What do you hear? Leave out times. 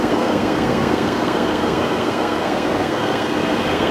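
Twin-engine Gulfstream business jet taxiing.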